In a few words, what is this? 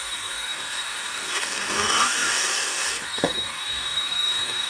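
band saw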